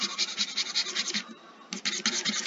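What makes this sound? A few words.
drawing tablet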